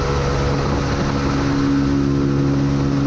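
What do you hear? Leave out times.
Yamaha YZF-R125's 125 cc single-cylinder four-stroke engine running at a steady cruising pitch under way, over wind noise on the microphone.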